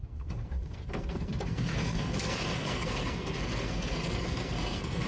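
Mahindra Thar driving across the steel deck of a Bailey bridge: a steady rumble of tyres on the deck plates, with scattered knocks and clanks from the panels.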